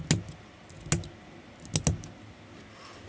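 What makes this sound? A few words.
plastic bricks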